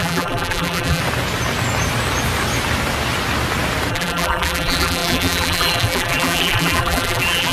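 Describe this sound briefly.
Steady rain falling, an even hiss.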